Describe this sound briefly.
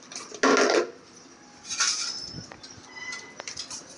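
Stainless steel plate and fork clinking and clattering as they are picked up and carried, in a series of short clatters.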